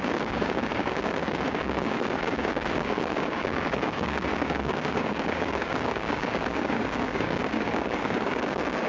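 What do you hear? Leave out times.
Fireworks display at full intensity: a dense, unbroken barrage of bursts and crackling that merges into one steady din, with no single bang standing out.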